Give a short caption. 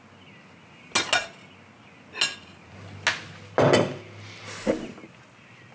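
Cutlery clicking and knocking against plates at a meal: about six sharp, separate clicks.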